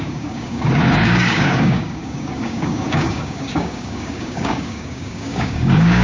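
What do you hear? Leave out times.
TPM10000G concrete block machine running through a moulding cycle.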